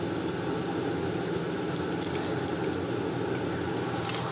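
A steady low hum with a few light metallic clicks from hemostats and a small connector being handled during soldering.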